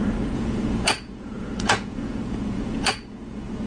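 A homemade contactor's 12-volt solenoid being switched on and off, its plunger snapping the electrode carriage across: three sharp clacks about a second apart, and a fourth right at the end.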